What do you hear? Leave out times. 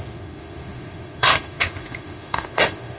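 Plastic DVD cases clicking and knocking as they are handled and set down on a wooden table.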